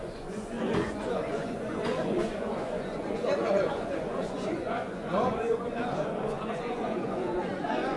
Marché Central Rissani, Marokko - Marché Central Rissani
People chatting on the market in Rissani. Zoom H4
Sijilmassa, Morocco, March 2019